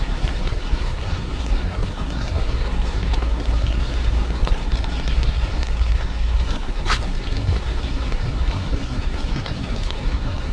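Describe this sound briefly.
Rain on a city street.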